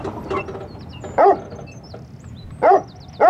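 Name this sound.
dog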